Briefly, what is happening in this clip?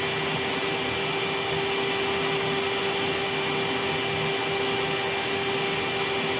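Electric vacuum cleaner running without a break: a steady rush of air with a constant hum underneath.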